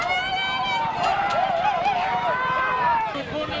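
Spectators shouting to urge on racehorses in a two-horse match race, with a sharp yell just after the start and a long, drawn-out call held for about two seconds.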